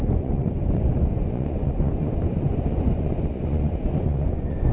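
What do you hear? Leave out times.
Airflow rushing over a paraglider pilot's GoPro microphone in flight: loud, steady wind noise, heaviest in the low range, with brief dips.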